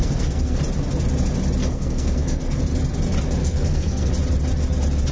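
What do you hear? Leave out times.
Diesel locomotive engine running with a steady, heavy low rumble, heard from the cab as the train moves slowly along the track.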